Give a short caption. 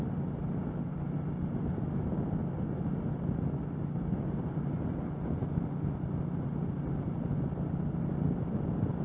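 2013 Triumph America cruiser's 865cc parallel-twin engine running at a steady highway cruise, mixed with wind and road noise, picked up by a helmet-mounted microphone. The engine note and rush of noise stay even, with no gear changes or throttle changes.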